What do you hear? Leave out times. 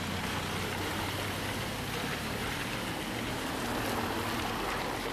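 Steady rain falling on a wet street, an even hiss with a low hum underneath.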